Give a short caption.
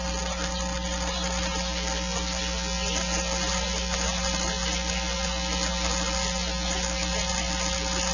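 Steady electrical mains hum and buzz, a stack of unchanging tones over constant hiss, with no speech.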